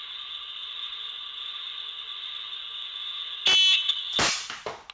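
Slingshot shot: a loud, briefly ringing crack about three and a half seconds in, then a second sharp smack a little over half a second later, followed by a few small clicks as the shot strikes the target. A steady high hiss runs underneath.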